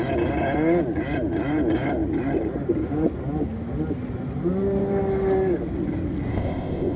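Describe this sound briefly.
Kawasaki X2 stand-up jet ski's two-stroke engine revving up and down over and over during freestyle tricks, its pitch climbing and falling, with water churning around the hull.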